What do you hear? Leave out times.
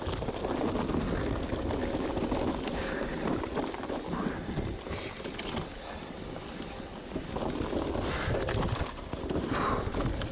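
Mountain bike riding down a trail: wind buffeting the microphone over the steady rumble of tyres on dirt, with frequent knocks and rattles as the bike hits bumps.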